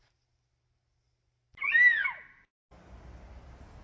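A single short cat meow, its pitch rising then falling, about two seconds in. After it, a steady low background rumble begins near the end.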